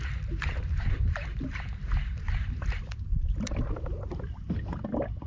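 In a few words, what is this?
water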